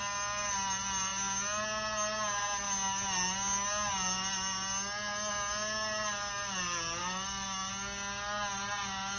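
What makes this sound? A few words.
engraving tool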